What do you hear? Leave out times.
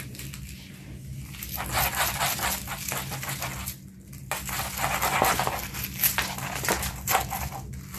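Irregular rustling and scuffling as kittens scramble after a feather wand toy on a laminate floor, the feathers and wand swishing. A low steady hum runs underneath.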